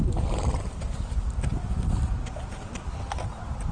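A horse in a rug walking slowly over dry, packed dirt, its hooves stepping and scuffing in a few scattered soft clicks over a low rumble.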